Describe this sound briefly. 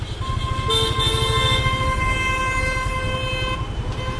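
Street traffic.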